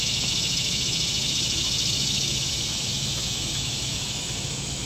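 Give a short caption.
Insects buzzing in the trees.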